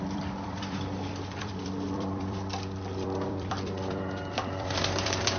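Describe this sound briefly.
Fancy pigeons, pouters among them, cooing: a steady low cooing drone that runs on without a break.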